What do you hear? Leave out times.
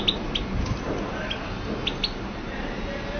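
Two caged young European goldfinches giving short, high chirps and calls, scattered all through, with small clicks among them.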